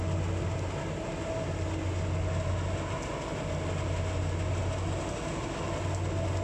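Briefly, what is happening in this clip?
Heavy forage-harvesting machinery running steadily: the engine drone of a Claas Jaguar self-propelled forage harvester chopping maize.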